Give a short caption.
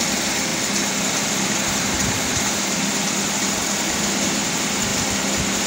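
A steady low mechanical hum over an even hiss, the sound of a fan or motor running, with a couple of faint soft knocks.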